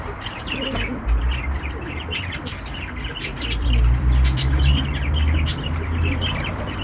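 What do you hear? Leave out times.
Old Dutch Capuchine pigeons flapping and fluttering their wings as they move about a wire-mesh aviary, with many short sharp clicks and taps throughout.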